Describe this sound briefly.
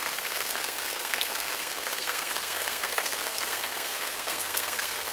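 Steady rain falling: an even hiss dotted with the ticks of single drops.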